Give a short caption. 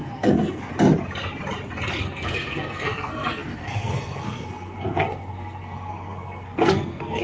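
Heavy machinery working on a dirt site: a tractor and a crawler excavator running.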